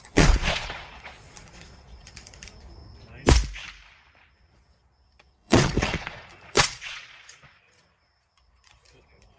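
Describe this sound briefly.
Four suppressed rifle shots from an Aero M5E1 fitted with a CAT Alley Cat suppressor, spaced progressively closer.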